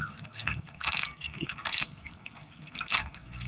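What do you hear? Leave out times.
Irregular clicks and crackles of green mussel shells being handled and pulled from a rock by hand.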